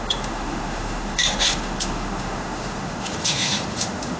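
Small steel transmission parts (shifter shaft, shift fork and spring of a T5 five-speed gearbox) clinking and tapping against each other as they are handled: a few sharp metallic clicks, a pair about one and a half seconds in and a short cluster near the end.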